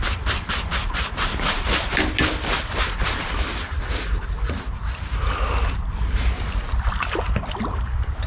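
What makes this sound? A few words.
fishing reel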